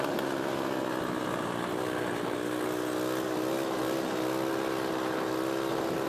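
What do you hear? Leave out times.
125cc ATV engine running under load at speed.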